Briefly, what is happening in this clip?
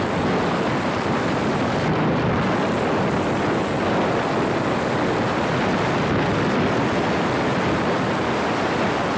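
Steady rush of wind on the microphone mixed with road noise from a vehicle travelling along a dirt road.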